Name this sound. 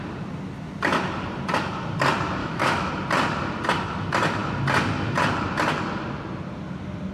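touchscreen taps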